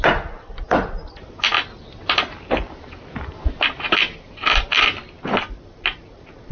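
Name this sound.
rail work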